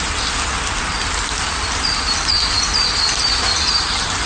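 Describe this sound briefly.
Steady background hiss with clusters of short, high chirps at intervals, typical of small birds.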